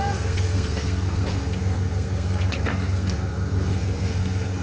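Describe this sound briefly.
Char koay teow being stir-fried in a large steel wok: scattered scrapes and taps of the metal spatula against the wok over a steady low hum.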